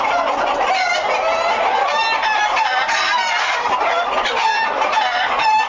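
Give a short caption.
A large flock of White Leghorn chickens clucking and calling over one another without a break, with roosters crowing among them.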